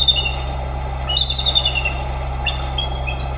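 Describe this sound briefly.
Bald eagle calling: several runs of thin, high chittering whistles that step down in pitch.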